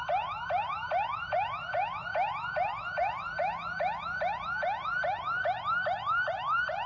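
Police car siren in a fast yelp: a rising whoop that drops back sharply, about two and a half times a second without a break.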